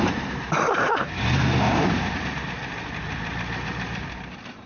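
Ford pickup truck's engine revving up twice and then easing off, as the truck sits stuck on the cars it is crushing. A sharp, loud sound cuts in about a second in.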